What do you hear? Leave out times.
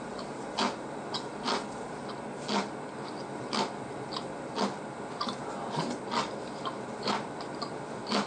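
Close-miked eating sounds of a person eating tsukemen noodles.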